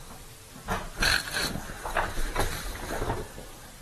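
Lid of a WeCreat Vista laser engraver being lowered and shut: a string of clicks and knocks, the loudest about a second in.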